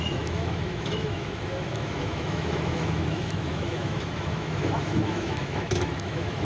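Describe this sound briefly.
Vehicle engine and road noise heard from inside the cabin in slow, busy city traffic: a steady low hum with voices around it and short high beeps now and then.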